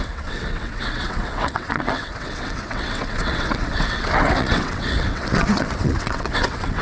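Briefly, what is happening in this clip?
Mountain bike rolling down a dry dirt trail: tyres crunching over leaves and loose dirt, with the bike knocking and rattling over bumps, and wind noise on the microphone.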